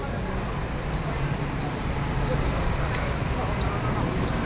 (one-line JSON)
{"title": "Shengping St.Yilan City - Walking in traditional markets", "date": "2014-07-05 09:07:00", "description": "Walking in traditional markets, Traffic Sound, Hot weather\nSony PCM D50+ Soundman OKM II", "latitude": "24.75", "longitude": "121.75", "altitude": "17", "timezone": "Asia/Taipei"}